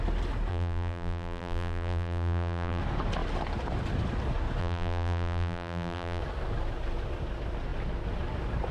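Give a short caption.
Steady wind rumble on a camera mounted outside a Land Rover, mixed with the vehicle's engine and tyres as it drives slowly up a rough dirt trail. The rumble is deepest at the bottom end and runs without a break.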